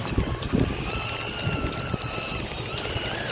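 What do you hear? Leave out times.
Micro 1/24-scale RC crawler's small electric motor and gears whining, the pitch shifting up and down with throttle.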